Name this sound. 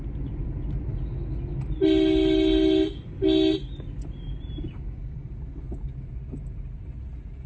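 car horn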